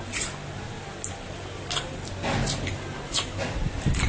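Eating a blue swimmer crab: small sharp clicks and cracks of crab shell at intervals, with sucking at a crab leg. A louder, low handling noise comes near the end as the whole crab is picked up over the plate.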